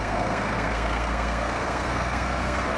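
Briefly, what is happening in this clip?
Heavy diesel trucks running at low speed as they drive past and manoeuvre.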